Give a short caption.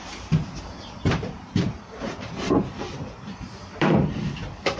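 Table saw running at speed with a steady high blade whine while shelf ends are crosscut on its sliding table.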